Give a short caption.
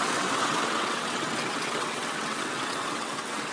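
Model railway trains running on the layout's track.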